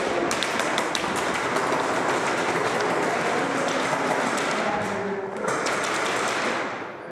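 Airsoft gunfire in a dense, crackling rattle, overlapping shots and BB strikes, with a few sharp clicks about a second in and one loud, sharp crack near the end.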